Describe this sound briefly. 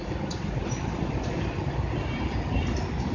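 Food deep-frying in a large aluminium pot of hot oil, with scattered short crackles over a steady low rumble of street traffic.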